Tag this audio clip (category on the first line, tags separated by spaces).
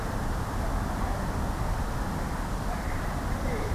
Soundscapes > Nature
alice-holt-forest weather-data soundscape data-to-sound natural-soundscape artistic-intervention Dendrophone sound-installation phenological-recording field-recording modified-soundscape